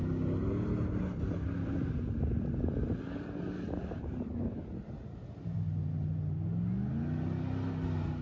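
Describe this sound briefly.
Pickup truck engines revving up and down as the trucks drive through deep mud, the pitch rising and falling again and again.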